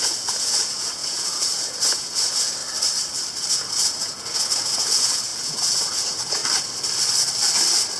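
Aluminium kitchen foil crinkling and crackling as a sheet is torn from its box and handled, in many short irregular crackles.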